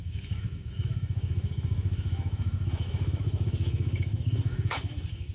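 A small engine running with a low, quickly pulsing rumble, and one sharp crack about four and a half seconds in.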